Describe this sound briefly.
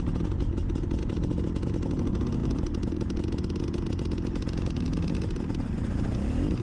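Two-stroke engine of a 2012 Gas Gas EC 250 enduro bike under way, its revs rising and falling again and again as it is ridden. The bike is jetted very rich, which the rider says makes it oil up its spark plug when it runs at low revs.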